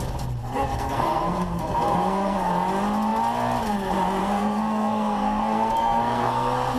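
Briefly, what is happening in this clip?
Škoda Favorit rally car's 1.3-litre four-cylinder engine at racing revs, heard from inside the cabin.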